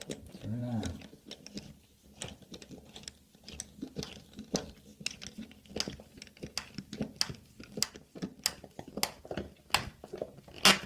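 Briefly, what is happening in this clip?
Screwdriver turned by hand, driving a screw through a chrome toilet paper holder post into a wooden wall stud.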